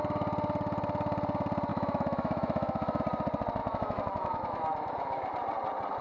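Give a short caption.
Wheel Horse 953's Kohler K241S single-cylinder engine running steadily.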